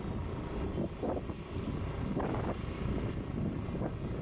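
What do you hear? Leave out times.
Loud, steady wind rumble on the microphone of a moving bicycle riding along a road, with passing traffic mixed in.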